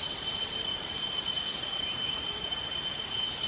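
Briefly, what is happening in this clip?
Chorus of forest insects shrilling steadily at several high pitches at once.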